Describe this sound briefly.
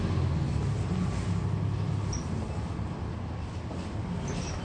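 Cummins ISL9 inline-six diesel of a NABI 40-SFW transit bus with a ZF Ecolife six-speed automatic, heard from inside the cabin.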